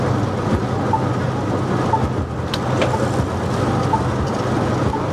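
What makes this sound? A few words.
traffic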